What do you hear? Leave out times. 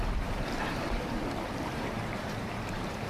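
Steady wash of wind and water.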